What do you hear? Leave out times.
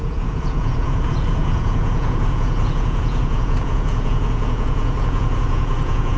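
MÁV M41 diesel-hydraulic locomotive approaching slowly with a train of flat wagons.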